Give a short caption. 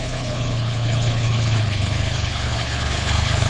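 Engine of a side-by-side utility vehicle running as it drives up and grows louder.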